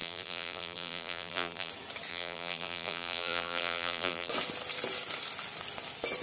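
Sliced onions sizzling in hot ghee in a stainless steel pot, stirred with a metal spoon that clicks and scrapes against the pot now and then.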